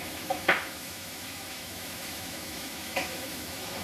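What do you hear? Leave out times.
Wooden spatula knocking and scraping against a frying pan as food is stirred, in irregular clacks over a steady hiss.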